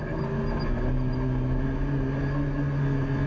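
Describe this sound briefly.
Side-by-side UTV engine running under the rider, its pitch rising and falling as the throttle comes on and off over rough trail, with constant rattle and trail noise.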